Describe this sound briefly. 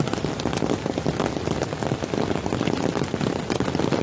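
Heavy rain falling steadily: a dense, even patter of countless drops.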